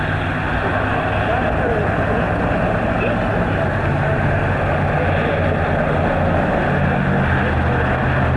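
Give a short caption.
A vehicle engine running, with indistinct voices now and then.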